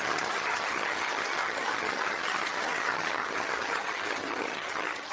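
Audience applauding: dense, steady clapping from a large crowd in a hall, tapering off near the end.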